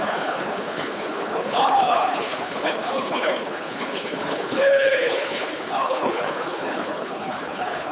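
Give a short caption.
Voices of a crowd of karate trainees in a large hall: short calls and shouts over background chatter.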